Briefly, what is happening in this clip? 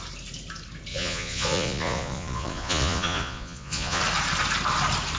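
Kitchen tap water running and splashing into a stainless-steel sink as dishes are washed by hand; the splashing briefly drops away several times.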